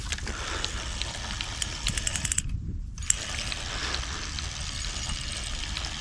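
Spinning fishing reel being wound in, its gears ticking, over a steady low rumble, with a short rush of noise near the end.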